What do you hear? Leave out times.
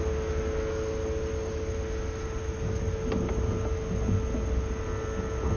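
A steady hum at one pitch over a low rumble.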